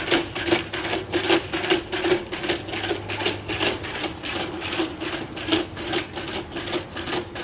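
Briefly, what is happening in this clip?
Quad A1 quadruped robot walking.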